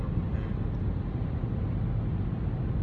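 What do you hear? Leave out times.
Steady low rumble of road and engine noise inside a car cruising on the highway.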